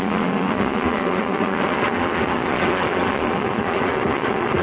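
Sauce of ginger strips and sliced chillies boiling hard in a stainless-steel frying pan, a steady bubbling sizzle, stirred with a wooden spatula. A steady low hum runs underneath, and there are two light knocks near the end.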